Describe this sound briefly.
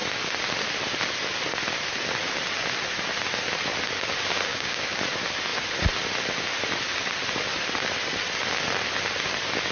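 Steady hiss with a few scattered sharp clicks and pops, and no other sound: the noise floor of a silent archive film's soundtrack.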